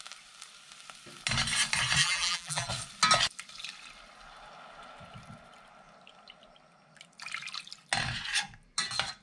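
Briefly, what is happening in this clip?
A utensil stirring and scraping through a wet mixture in a stainless steel saucepan, in spells.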